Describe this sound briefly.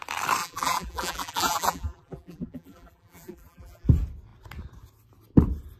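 A 120-watt foldable fabric-backed solar panel being opened.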